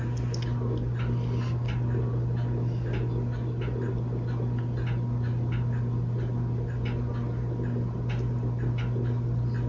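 Steady low hum with many faint, irregular ticks and clicks over it.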